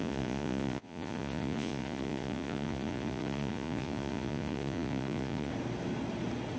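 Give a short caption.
Steady hum and air noise of running lab equipment around a scanning electron microscope.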